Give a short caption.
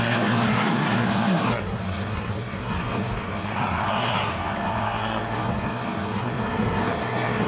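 Gyrocopter engine and propeller running steadily.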